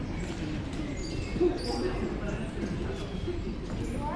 Carre Curial, Chambéry, France - Carré Curial
En sortant de la médiathèque, la cour du Carré Curial, étourneaux dans les platanes, aire de jeu, passants.